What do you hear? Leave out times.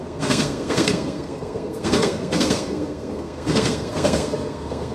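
Freight train cars rolling past, their wheels clicking steadily over rail joints in a repeating clickety-clack over a running rumble.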